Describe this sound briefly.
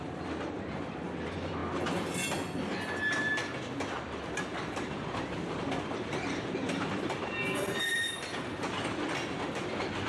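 Freight cars of a shoved transfer train, covered hoppers and tank cars, rolling past: steel wheels clattering over rail joints.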